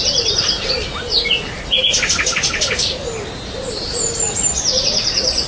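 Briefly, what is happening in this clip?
Morning birdsong.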